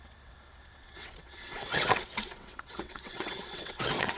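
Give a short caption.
Axial SCX-10 scale RC crawler climbing a rocky dirt slope in short bursts, its electric motor and gears whining as the tyres scrabble and crunch over dirt and stones.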